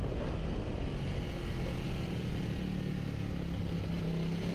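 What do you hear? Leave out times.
Ducati Panigale 1199R's 1198 cc V-twin engine at track speed, heard from on board under heavy wind noise. The revs fall away as it slows.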